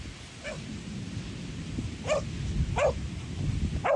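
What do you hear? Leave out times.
A dog barking off and on: one faint bark.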